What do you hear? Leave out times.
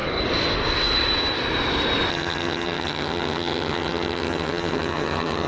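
McDonnell Douglas MD-80 series jetliner flying low on landing approach: steady jet engine noise.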